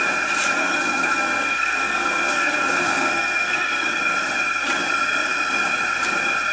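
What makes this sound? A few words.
gas burner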